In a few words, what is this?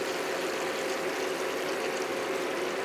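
induction hob fan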